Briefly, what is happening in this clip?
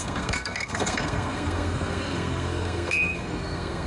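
Dishes and utensils clinking at a ramen stall.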